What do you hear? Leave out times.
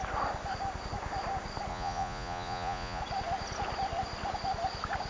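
Wildlife ambience.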